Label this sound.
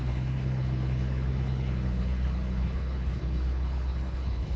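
motor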